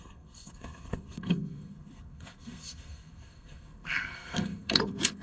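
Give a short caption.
Steel fittings and wrenches clicking and scraping as hose fittings are threaded into a new winch hydraulic pump and tightened with a pipe wrench and a combination wrench.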